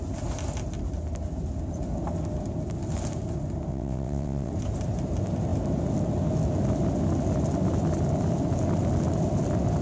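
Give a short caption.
Boeing 787-9's Rolls-Royce Trent 1000 engine and roll-out rumble heard inside the cabin during the landing roll, a steady roar with a constant whine.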